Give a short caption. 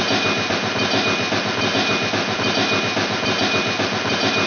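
Train running along its track with a fast, even clickety-clack clatter.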